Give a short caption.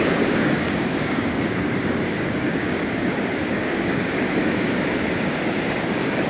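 Ocean surf washing onto the beach in a steady rush.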